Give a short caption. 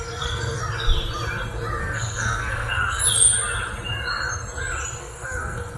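Birds chirping and calling all through.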